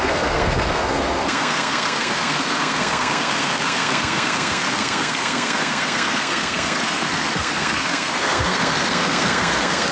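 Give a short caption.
Pump-fed garden pond waterfall: water pouring steadily over boulders and log ledges and splashing down a series of small cascades into a rocky stream. The splashing shifts slightly in tone a few times.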